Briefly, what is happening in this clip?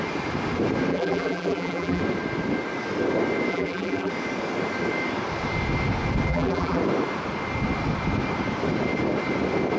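Boeing 787 Dreamliner jet engines on landing, a steady high whine over a rumbling roar.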